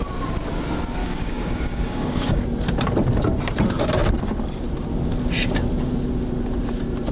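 Steady rumble of a storm-chase vehicle's cabin with the engine running. A few sharp knocks break through about two and a half to three and a half seconds in, and once more near the end.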